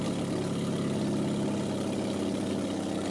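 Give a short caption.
Jaguar 2.4-litre XK twin-cam straight-six, freshly rebuilt and on an engine stand, running steadily at a fast idle. The owner puts the fast idle down to an open hole in the intake manifold that lets air bypass the carburettors.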